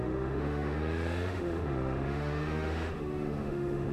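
Motorcycle engine accelerating through the gears: its pitch climbs, drops sharply twice about a second and a half apart, and climbs again.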